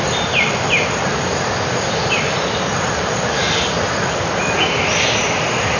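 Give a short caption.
Steady, high-pitched drone of an insect chorus in forest, with a few faint short chirps scattered through it.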